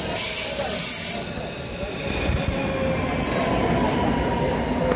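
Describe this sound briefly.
Lastochka (Siemens Desiro RUS) electric train pulling into the platform and slowing: wheels rumbling on the rails, with faint whining tones from the drive and brakes.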